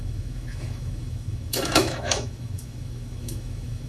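Light handling sounds of plastic mascara tubes and their packaging: a brief rustle about two seconds in and a few faint clicks, over a low steady hum.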